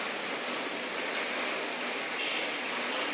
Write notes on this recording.
Spring in Berlin. Tascam DR-05.